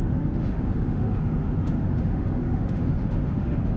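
Boeing 767-300ER airliner cabin noise in flight: a steady low rush of engines and airflow, with a few faint clicks.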